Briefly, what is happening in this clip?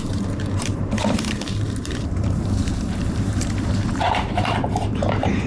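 Crinkling and rustling of foil seasoning sachets and paper cup-noodle cups being handled, with scattered small clicks and scrapes over a low steady hum. It ends in a louder noisy burst as he starts eating the noodles.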